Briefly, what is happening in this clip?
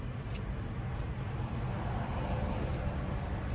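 Road noise of a car driving: a steady rumble of engine and tyres that slowly grows louder.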